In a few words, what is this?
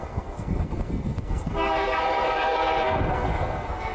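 train horn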